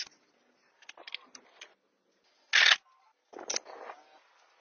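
Hands handling stiff plastic board pieces: a sharp scrape at the start, a few light clicks, a loud short rasp just before three seconds in, and another scrape and rustle around three and a half seconds.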